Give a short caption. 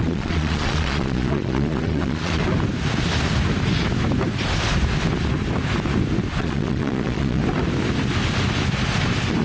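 Wind buffeting the microphone in a steady low rumble, over the wash of small waves breaking and running up a sandy beach.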